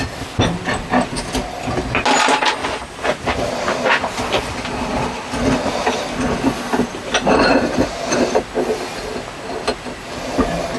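Metal parts of a Record No. 5 bench vice knocking and scraping against each other as it is taken apart. The moving jaw and screw are worked loose from the body: a string of sharp knocks, with a longer scrape about two seconds in and another about seven and a half seconds in.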